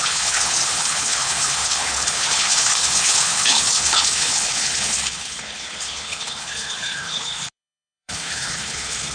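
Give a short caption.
Thin fenugreek-leaf puris sizzling as they deep-fry in hot oil in a steel kadai.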